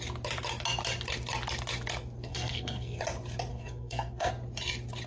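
Metal fork clinking and scraping against a glass mixing bowl while stirring a thick egg and cornmeal batter, in quick, uneven taps, one sharper clink late on.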